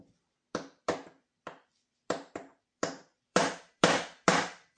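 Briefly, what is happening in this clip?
Small hammer striking the crankshaft of a small nitro model engine about a dozen times to drive the stuck shaft out of its crankcase.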